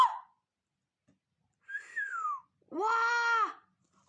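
A person's excited, drawn-out exclamations like "ouah" and "wow": three high-pitched cries, the first rising and falling, the second sliding down, the last held level for about a second. Between the cries there is almost nothing to hear, not even wind noise.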